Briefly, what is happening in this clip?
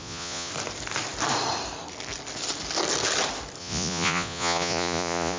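Packaging being opened by hand: irregular crinkling and rustling of plastic and cardboard, with several louder handling bursts.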